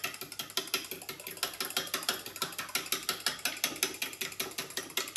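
Fork beating eggs into milk and cream in a glass jug, clinking against the glass in a fast, even rhythm of several strokes a second.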